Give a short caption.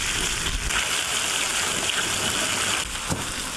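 Oil sizzling steadily under a fish frying on banana leaves on a large iron dosa griddle.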